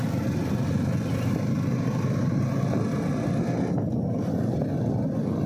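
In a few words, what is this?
motorcycle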